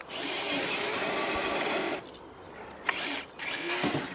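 Radio-controlled 1/10-scale crawler's electric motor and gears whining at high revs in two bursts: the first about two seconds long, the second shorter. A few sharp knocks near the end as the crawler tips over on the slope.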